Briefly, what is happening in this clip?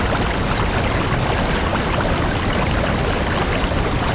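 Steady, even rushing noise like a flowing stream, with no rhythm, pitch or audible voice: the masking sound bed of a subliminal affirmation track.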